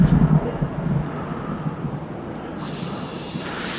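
Garden-hose water spraying under pressure through the water-powered toy blimp's launcher: a steady hiss that starts abruptly about three seconds in.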